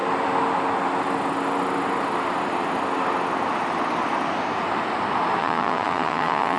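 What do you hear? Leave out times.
Steady outdoor roar of distant road traffic, even throughout.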